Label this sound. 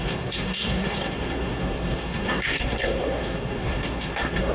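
clicks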